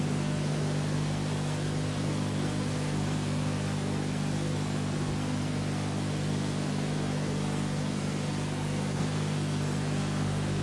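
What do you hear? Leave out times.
Steady hiss with a constant low hum and nothing else: the noise floor of an old silent film copied from videotape, carrying no recorded sound of its own.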